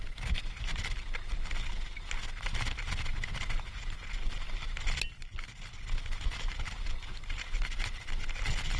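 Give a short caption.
Mountain bike rolling downhill on a dirt trail, heard from a chest-mounted camera: continuous tyre noise and rattling of the bike over the bumps, with wind buffeting the microphone.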